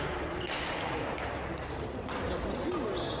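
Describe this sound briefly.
Badminton rackets hitting a shuttlecock during singles rallies, sharp cracks at irregular intervals throughout, in a large echoing gymnasium with people talking on nearby courts.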